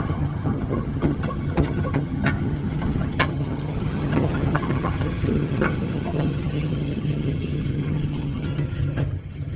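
PCC streetcar rolling past on its track: a steady low rumble with scattered sharp clicks from the wheels and rails. The rumble drops off near the end as the car moves away.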